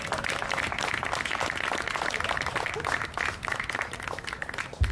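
Audience clapping, a dense patter of many hands that fades away near the end, with a single low thump just before it stops.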